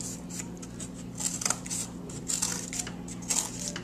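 Scissors snipping short slits into the edge of a sheet of cardboard: a series of short, crisp cuts about half a second apart.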